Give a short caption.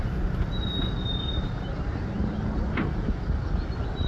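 Light clicks and knocks of an aluminium-framed solar panel and its mounting brackets being handled and set down on a camper roof, over a low steady rumble.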